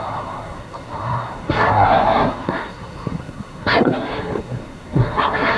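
Stream water splashing and sloshing as a mesh fish trap net is pulled and shaken through it, in several uneven spells.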